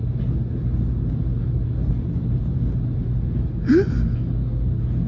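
Steady low background hum, with one short rising vocal sound about three and a half seconds in.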